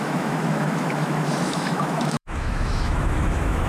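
Steady rush of river current flowing past a wading angler. About two and a half seconds in, the sound drops out for an instant at an edit cut, then the same water noise returns with a low rumble under it.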